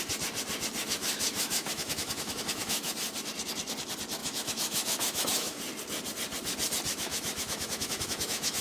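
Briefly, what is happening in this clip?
Stiff hard-bristle brush scrubbing rapidly back and forth along an Air Jordan 3 midsole, scouring off paint softened by a midsole paint stripper.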